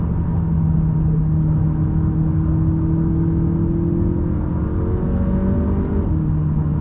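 McLaren 570S's twin-turbo V8 heard from inside the cabin, running hard at a nearly steady pitch that rises slightly midway, then cutting off suddenly near the end.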